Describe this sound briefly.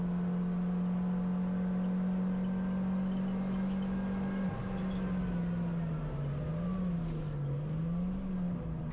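Mini Cup race car engine running hard in a race.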